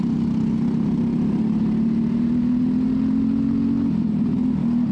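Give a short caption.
Engine of a small winged dirt racing car, heard onboard at race pace, running loudly. Its pitch climbs.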